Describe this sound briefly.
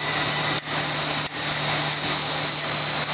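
Corn puff snack extruder line running.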